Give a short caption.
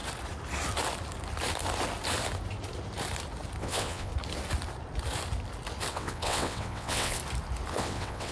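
Footsteps walking through dry leaf litter on a woodland path, a short rustle with each step at an uneven walking pace.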